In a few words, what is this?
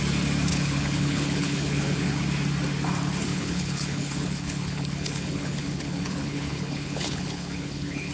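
vehicle engine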